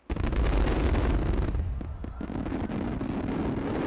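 A mass simultaneous burst of large aerial firework shells, 12-inch shakudama fired together. Many booms land at once about a third of a second in, followed by a loud, continuous crackle and rumble.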